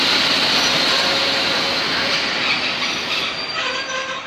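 Railway passenger coaches rolling past close by, wheels running on the rails with a steady rushing noise that slowly fades as the train draws away. Thin squealing tones from the wheels come through in the second half.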